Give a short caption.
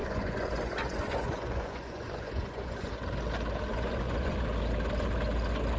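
Diesel engines running: a JCB backhoe loader idling close by while farm tractors drive past.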